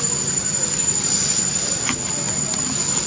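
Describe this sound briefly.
Steady high-pitched insect chorus, a continuous thin whine with fainter higher tones above it. A few sharp clicks stand out.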